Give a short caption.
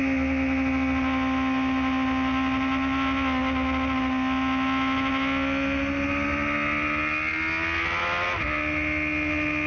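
Motorcycle engine at track speed, heard from on the bike with wind noise.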